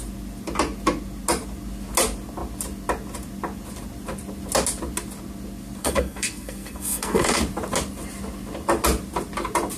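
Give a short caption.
Plastic rear cover of an HP TouchSmart 320 all-in-one PC pressed down by hand, its clips snapping into place in a scattered series of sharp clicks.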